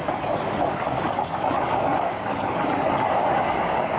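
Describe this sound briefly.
Passenger train coaches rolling past with steady wheel-on-rail noise and clatter.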